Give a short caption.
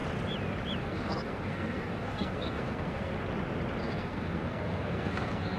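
Rushing mountain stream, a steady even rush of water.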